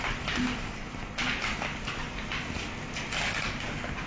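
Soft rustles and short clicks of paper and plastic craft tools being handled at a table, with a cluster of sharper ticks about three and a half seconds in.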